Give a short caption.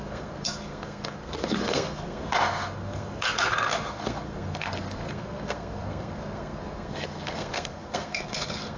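Kitchen handling sounds: scattered clinks, knocks and clatters as an opened tin can, a small mesh strainer and a glass food container with a snap-on lid are handled and set down on a counter.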